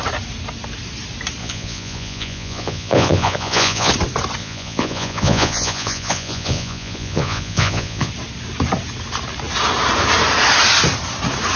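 Unpacking sounds: foam packing and cardboard rubbing and rustling as metal frame rails and foam trays are lifted out of the box, with scattered knocks, the sharpest about three seconds in and a longer stretch of rustling near the end.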